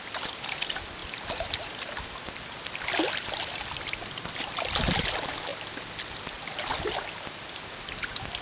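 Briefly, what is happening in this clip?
Shallow seawater sloshing and swishing around the legs of someone wading over a reef flat, in a few separate washes.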